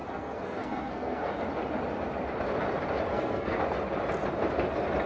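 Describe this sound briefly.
A 600 mm narrow-gauge electric coal train and its wagons running across a stone arch bridge.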